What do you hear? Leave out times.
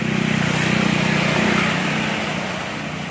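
Hot oil sizzling as battered chicken pieces deep-fry in a wok.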